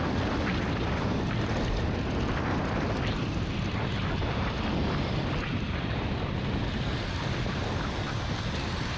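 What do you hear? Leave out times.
Steady wind rush on a GoPro 5's microphone while moving, over a low, even vehicle rumble.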